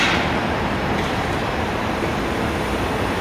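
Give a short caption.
Twin turbofan engines of a Cessna Citation Latitude business jet at takeoff power during the takeoff roll, a steady rumbling roar.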